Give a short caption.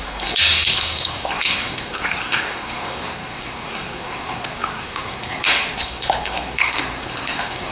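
Scattered wet smacks and clicks of a dog licking and chewing at a hand.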